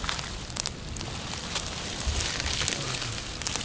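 Wood campfire crackling and hissing with scattered sharp pops as food roasts over it.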